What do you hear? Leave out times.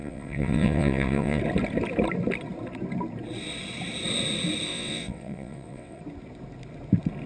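Scuba diver breathing through a regulator, heard underwater through the camera housing.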